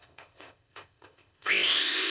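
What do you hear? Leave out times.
A few clicks and knocks.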